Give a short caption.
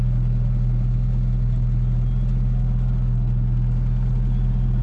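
An engine running steadily at constant speed with an even, low hum.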